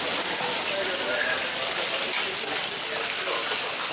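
Meat sizzling on a hot flat-top griddle: a steady hiss that holds even throughout, with faint voices underneath.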